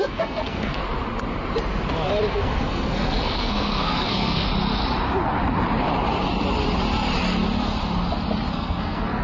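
Expressway traffic going by close at hand: a steady rush of tyre and engine noise from passing vehicles, swelling in the middle.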